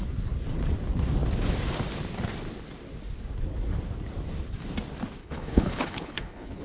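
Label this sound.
skiing wind noise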